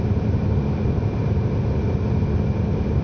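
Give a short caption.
Cummins ISL9 straight-six diesel engine of a 2011 NABI 40-SFW transit bus, heard from on board, running steadily with a thin steady high whine above the engine note.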